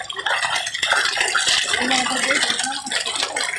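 A net crowded with live milkfish thrashing and splashing at the water's surface: a dense, continuous crackle of many small splashes and flapping bodies.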